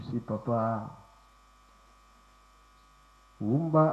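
A man's voice speaking into a handheld microphone for about a second. Then a pause of about two and a half seconds where only a steady electrical hum is heard, and his voice starts again near the end.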